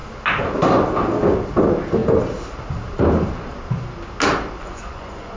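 A loose series of about six knocks and thuds over four seconds, the deepest near the middle and a sharp crack near the end.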